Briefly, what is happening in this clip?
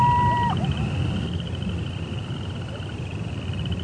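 Eerie night ambience.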